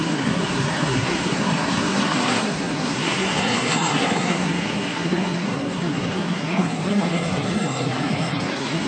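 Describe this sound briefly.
City street traffic: a steady low hum of idling and passing trucks, vans and cars, with a few brief louder swells of hiss as heavier vehicles go by.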